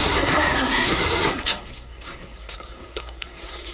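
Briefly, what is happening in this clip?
Starter cranking the 1974 Ford F250's 390 V8, turning it over without it catching, which the owner puts down to maybe not enough gas in the carburetor.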